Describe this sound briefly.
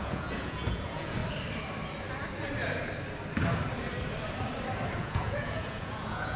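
Dodgeballs thudding irregularly off the court floor, players and netting during a dodgeball game, with short squeaks scattered among them.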